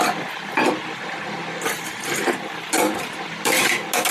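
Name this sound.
steel dishes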